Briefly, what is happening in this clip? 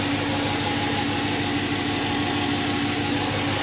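Ram pickup truck's engine idling steadily, heard from underneath the truck near the exhaust.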